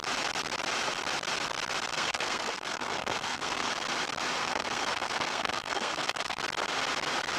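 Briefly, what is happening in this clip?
A 2007 Porsche Cayman S lapping a race track, heard from inside the cabin: a steady, dense rush of engine, wind and tyre noise.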